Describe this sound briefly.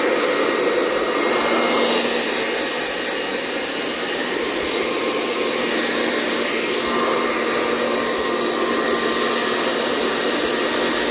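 Hair dryer blowing steadily: an even rush of air over a faint steady motor hum.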